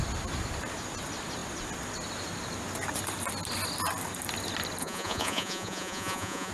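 Shiba Inu eating from a plastic bowl: faint, irregular clicks and smacks of licking and chewing.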